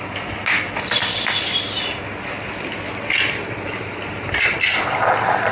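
Hard plastic toy dinosaurs clacking and tapping against one another and the play mat: a few separate sharp knocks, spread out with gaps between them.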